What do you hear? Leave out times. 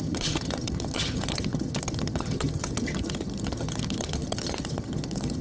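Wood fire crackling: burning logs give off irregular sharp pops and snaps, a few louder than the rest, over a steady low rush of flame.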